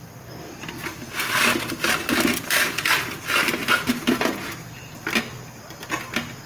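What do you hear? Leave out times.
Hands pressing and smoothing thick batter into an aluminium ring cake pan, the pan knocking and scraping against the aluminium pan set beneath it.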